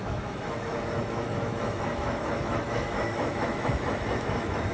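Shaper machine cutting the teeth of a 70-tooth internal ring gear: a steady rhythmic mechanical clatter from the reciprocating cutter working the metal, with a faint steady tone underneath. It grows a little louder about half a second in.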